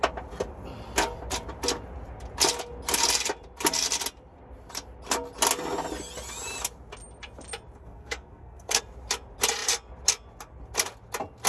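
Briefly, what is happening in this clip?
Hand tools working on a 4L60E transmission from underneath: clusters of rapid clicks and metal clinks, some of them ringing briefly.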